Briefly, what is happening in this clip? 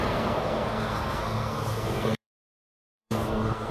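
Motorway traffic passing, with a heavy vehicle's engine running low and steady under the road noise.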